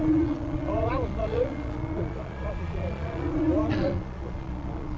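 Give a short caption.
Electric RC model plane's motor and propeller droning steadily as it flies overhead. Its pitch rises and falls a little as it manoeuvres.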